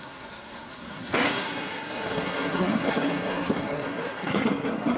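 Close thunder: a sharp crack of a nearby lightning strike about a second in, followed by a rolling rumble that swells again near the end.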